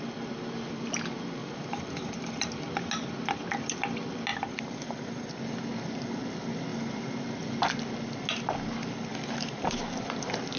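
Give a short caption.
Kitchen prep sounds over a steady low hum: scattered clinks and scrapes as a spoon stirs potato-starch slurry in a glass beaker and a spatula stirs a simmering cream stew in a pan.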